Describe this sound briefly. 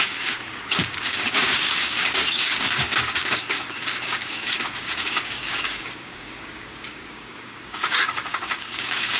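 Catch Me If You Can 2 electric cat toy running: its motor-driven wand sweeps around under the fabric cover with a scraping rustle and sharp clicks.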